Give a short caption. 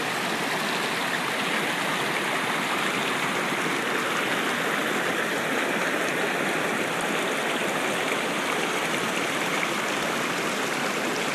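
Small mountain stream running shallow over rocks, a steady rush and splash of water.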